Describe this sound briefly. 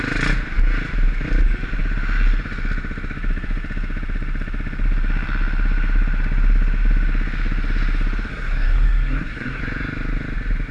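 2020 KTM 350XC-F's single-cylinder four-stroke engine running under the rider, its engine speed rising and falling with the throttle along a trail.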